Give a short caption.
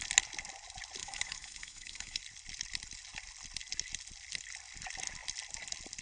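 Underwater ambience picked up by an action camera submerged over a coral reef: a steady, high hiss with scattered sharp clicks and fainter ticks.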